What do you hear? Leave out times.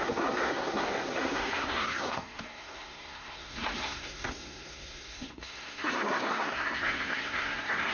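CNC plasma cutter cutting sheet metal: a loud, steady hiss from the plasma arc.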